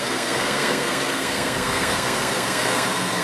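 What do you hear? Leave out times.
Large six-rotor agricultural spraying drone with 75 cm (30-inch) propellers in flight, its rotors giving a loud, steady whirring drone of many layered tones that bend slightly in pitch as it manoeuvres.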